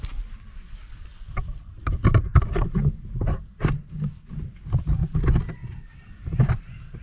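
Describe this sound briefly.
Handling noise from a phone camera being carried and set in place out of sight: irregular knocks and rubbing against the microphone over a low rumble.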